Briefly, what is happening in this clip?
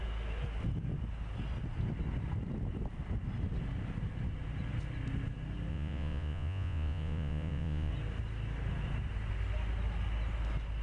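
Wind rumbling on the microphone, with an engine running nearby whose pitch wavers.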